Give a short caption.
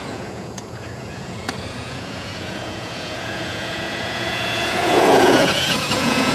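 Traxxas E-Maxx electric RC monster truck driving.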